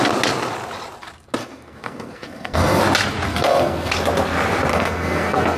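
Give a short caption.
Skateboard wheels rolling on concrete, broken by sharp clacks of the board popping, grinding and landing.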